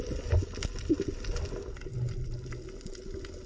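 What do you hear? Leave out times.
Underwater ambience during a freedive: a muffled wash of water with constant fine crackling and a steady low hum.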